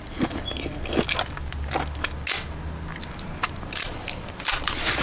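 Close-up mouth sounds of someone biting and chewing lightly cooked, still-crunchy broccoli: irregular crisp crunches, with louder bites about two and a half, four and four and a half seconds in.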